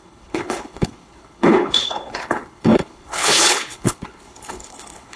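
Handling sounds around a manual wheelchair: a sharp knock about one and a half seconds in, followed by several lighter clicks, then a brief rustling swish.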